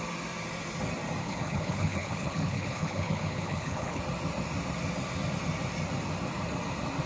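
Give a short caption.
Enclosed desktop 3D printer running.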